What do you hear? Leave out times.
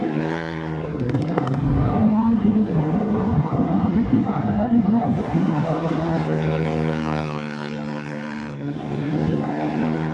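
Racing underbone motorcycle engines revving hard, their pitch rising and falling over and over as the bikes accelerate, shift and pass, with several bikes heard at once.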